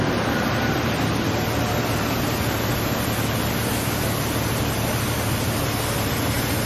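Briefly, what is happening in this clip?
Large fountain jets splashing into their basins: a loud, steady rush of falling water, with a low hum underneath.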